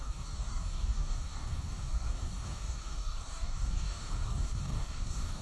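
Wind buffeting the nest camera's microphone: a loud, steady low rumble that rises and falls slightly, with faint high bird chirps every couple of seconds.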